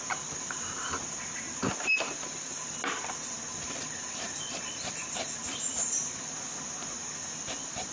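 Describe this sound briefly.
Hook-knife blade of a Flexcut Carvin'Jack folding carving tool cutting and scraping shavings from a softwood board, heard as scattered sharp clicks and knocks and stretches of scraping.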